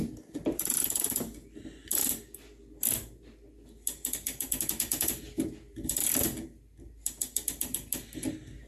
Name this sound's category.
Sound effects > Objects / House appliances